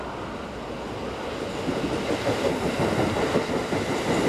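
Keikyu 2100-series electric train running into the station platform, its wheels clattering over the rails and growing louder as the cars come alongside about two seconds in.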